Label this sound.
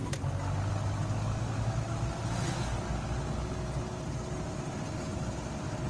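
jeep engine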